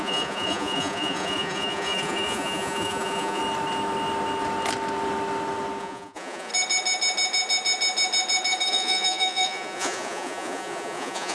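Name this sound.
door alarm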